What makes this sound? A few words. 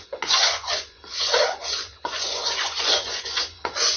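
spatula on wok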